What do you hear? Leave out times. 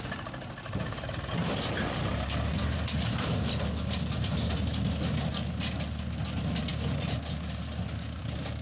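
Tractor engine running with rattling and knocking from the hitched trailer and farm machinery.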